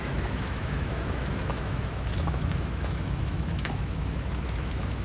Kampung Lubok Buaya, Langkawi, Kedah, Malaysia - drone log 24/02/2013
Pantai Cenang, Langkawi, rain under big tree, ocean waves, distant traffic drone
(zoom h2, binaural)